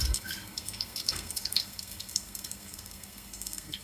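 Shrimp paste frying in hot oil in a wok: a steady sizzle with scattered small crackles. A loud low rumble stops about a third of a second in.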